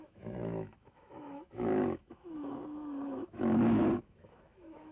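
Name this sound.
animal roar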